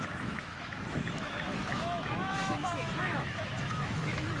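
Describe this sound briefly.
Scattered, indistinct shouts and calls from players and spectators at a junior rugby league game, over a steady low rumble of wind on the microphone.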